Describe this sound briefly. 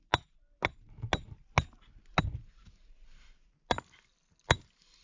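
A hand tool striking a hard material again and again.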